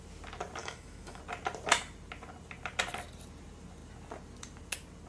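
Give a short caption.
A plastic Winfun duck baby laptop toy being handled.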